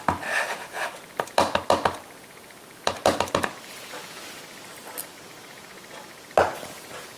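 Wood-mounted rubber stamp tapped repeatedly on an ink pad, in three quick bunches of light knocks, then pressed onto card stock with one sharper knock about six and a half seconds in.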